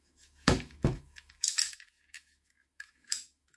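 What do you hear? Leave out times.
Plastic shrink wrap on a boxed mediabook being handled and cut open: irregular crinkling and clicking.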